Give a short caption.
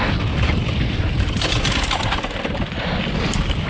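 Mountain bike rolling along a sandy forest trail: tyres crackling over sand and twigs, with scattered small clicks and rattles from the bike. A steady rumble of wind on the microphone runs underneath.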